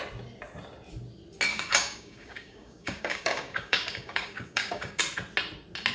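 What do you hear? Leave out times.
Hard plastic Playmobil toy parts clicking and clattering as they are handled and pressed into place on the fire station. A few scattered clicks.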